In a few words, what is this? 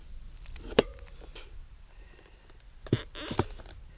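hand tools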